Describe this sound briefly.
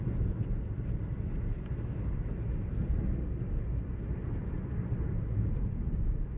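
Steady low rumble of a car driving on a wet road, heard inside the cabin: engine and tyre noise.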